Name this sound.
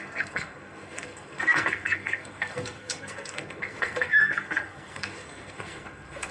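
poultry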